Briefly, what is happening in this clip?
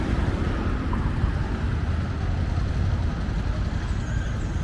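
City street traffic.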